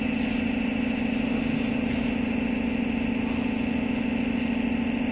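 A steady machine hum, a low drone with a fainter high whine over it, unchanging in pitch and level.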